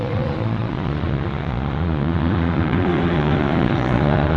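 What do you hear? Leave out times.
GT3 race cars at speed on track, several engines heard at once.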